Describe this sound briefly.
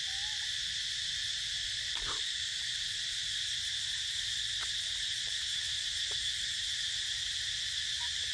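Steady, high-pitched drone of forest insects, unbroken throughout.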